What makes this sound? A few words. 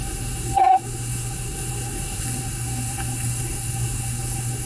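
OnStar beep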